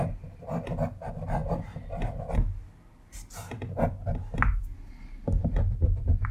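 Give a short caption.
Graphite pencil sketching on watercolour paper: irregular short scratching strokes and light taps as small figures are drawn in.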